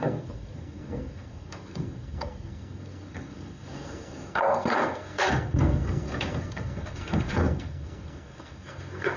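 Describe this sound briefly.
Stainless steel screws being turned by hand with a screwdriver into the aluminium greenhouse frame and the roof-vent opener's bracket: scattered small clicks, scrapes and knocks of metal handling.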